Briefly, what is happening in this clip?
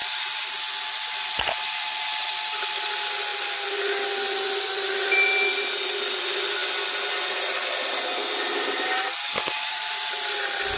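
Angle grinder converted into a mini chainsaw, its RYU chain running and cutting through a plank of Jati Belanda wood; the motor's steady whine dips and recovers in pitch as the chain bites.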